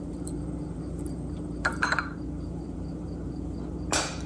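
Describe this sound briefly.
A spoon scraping and tapping against a glass bowl and a ceramic dish as soft wet dog food is scooped out, giving scattered clinks and knocks.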